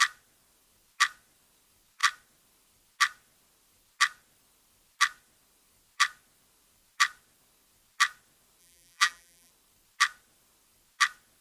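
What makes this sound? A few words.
clock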